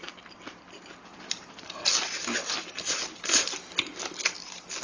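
A person biting and chewing food close to the microphone: a few faint clicks, then irregular chewing noises from about two seconds in.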